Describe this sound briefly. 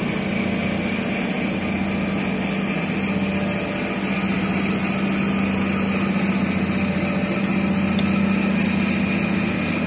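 Steady low drone of a large container ship's engines as it passes close by, a deep even hum that swells a little and eases now and then.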